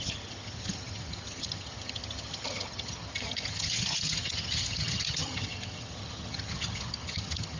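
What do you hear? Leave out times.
Gray squirrel and chipmunk scrabbling and pattering on a stone slab close to the microphone: scattered small clicks and scratches of claws and food bits.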